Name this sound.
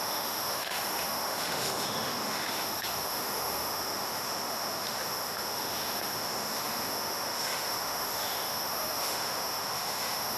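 insects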